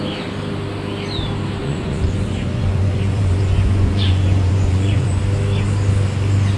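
A steady low mechanical hum that grows louder about two seconds in, with short bird chirps scattered over it.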